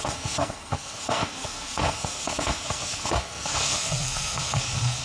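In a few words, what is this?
firework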